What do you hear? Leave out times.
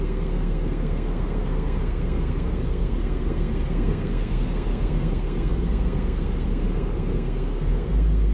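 Low rumble of a car's engine and cabin as picked up by a dashcam, steady while waiting in traffic.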